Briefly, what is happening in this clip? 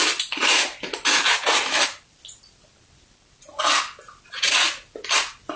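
Close-up eating sounds.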